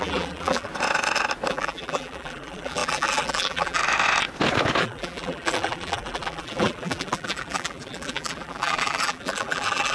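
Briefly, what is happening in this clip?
Wooden stop blocks being handled, slid along and fitted to a slotted plywood drill press fence: irregular scraping of wood on wood, with small clicks and a few sharp knocks.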